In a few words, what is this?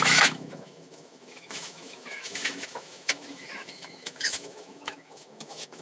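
power tool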